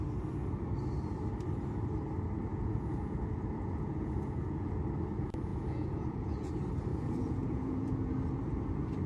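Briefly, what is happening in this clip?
Jet airliner cabin noise during the takeoff roll: a steady low rumble of the engines and the wheels on the runway.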